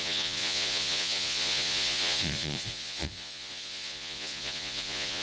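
Steady rain falling, with a few dull thumps and one sharp knock a little before halfway through.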